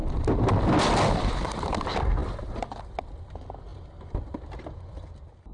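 Car crash recorded from inside the car: a loud impact and crunching that lasts about two seconds, followed by scattered knocks and rattles as the dashcam is knocked loose.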